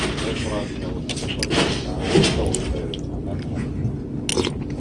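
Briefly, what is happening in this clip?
Restaurant dining-room background of voices, with a few sharp clinks of tableware.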